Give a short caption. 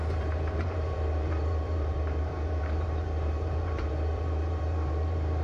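John Deere 1025R compact tractor's three-cylinder diesel engine running steadily at a constant speed, with a strong low drone.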